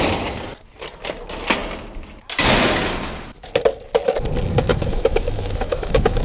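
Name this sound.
longboard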